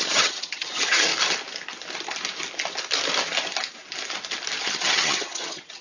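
Wrapping paper and tissue paper crinkling and rustling as a small present is unwrapped by hand, in irregular bursts with crackly clicks.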